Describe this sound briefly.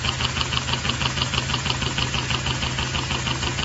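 Twin-cylinder steam engine running faintly.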